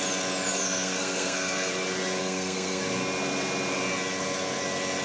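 Electric arc welding on steel: a steady humming buzz over a hiss of crackle, which cuts off abruptly at the end.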